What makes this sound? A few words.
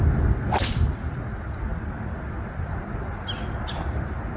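golf driver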